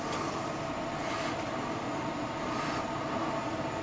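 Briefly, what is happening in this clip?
Steady hum of running machinery with several steady tones.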